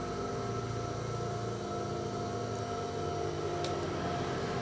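Steady hum of an idling industrial sewing machine motor, holding many fixed tones, with one brief light tick a little before the end.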